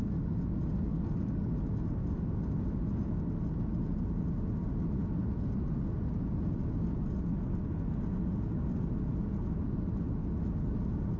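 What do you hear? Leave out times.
Jet airliner engines heard from inside the cabin, spooling up for takeoff.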